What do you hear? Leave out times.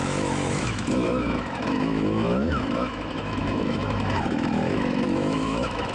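Kawasaki KX125 dirt bike's single-cylinder two-stroke engine, revved up and down over and over as the bike is ridden slowly over big rocks.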